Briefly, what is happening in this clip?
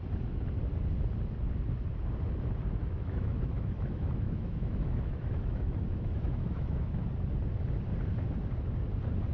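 Wind rushing over the microphone of a camera on a moving motorcycle: a steady low rumble that does not let up.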